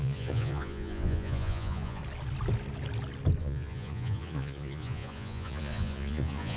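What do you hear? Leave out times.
Water sloshing and splashing against a fishing kayak's hull and outrigger floats, with irregular small splashes over a steady low hum.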